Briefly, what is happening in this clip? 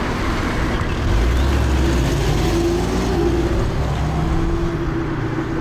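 Volkswagen Golf Mk7 hatchbacks pulling away one after another, each engine revving up with a rising pitch as it accelerates.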